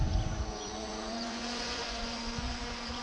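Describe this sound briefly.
Small model aeroplane's motor and propeller buzzing overhead, a steady drone that shifts in pitch a few times as it flies.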